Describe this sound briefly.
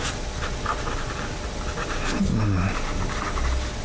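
A pen writing on paper: a run of faint, short scratching strokes as words are written out by hand.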